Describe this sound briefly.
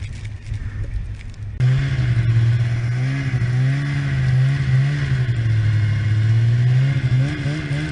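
1991 Yamaha Phazer II snowmobile's two-stroke engine running under way, its pitch rising and falling with the throttle.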